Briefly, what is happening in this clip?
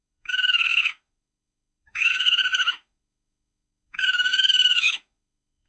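Asian palm civet (musang pandan) calls, a looped hunting lure.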